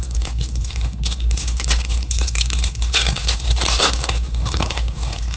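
Foil wrapper of a Topps Chrome basketball card pack being torn open and crinkled by hand, a dense crackling that is loudest about three to four seconds in.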